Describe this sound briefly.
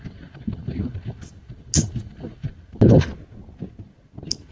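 Scissors snipping and scraping at the wrapping of a small cardboard tablet box: a few sharp snips.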